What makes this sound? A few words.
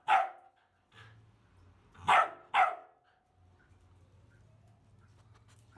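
dog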